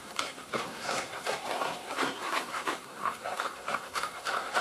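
Knife sawing through a toasted grilled ham and cheese sandwich: a run of faint, irregular rasping scrapes as the blade works through the crisp bread.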